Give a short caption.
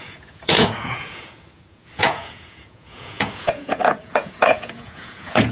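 Handling and assembly noises from a Husqvarna 445 chainsaw's clutch cover and chain-brake parts: sharp clicks and knocks of plastic and metal parts and tools on a wooden board.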